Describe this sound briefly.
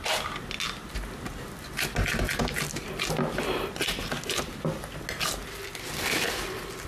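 Irregular light knocks, taps and rustles from hands and utensils working bread dough, in uneven clusters with no steady rhythm.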